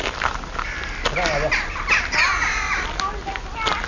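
Footsteps crunching on a gravel path at a walking pace, with several loud, pitch-bending calls between about one and three seconds in.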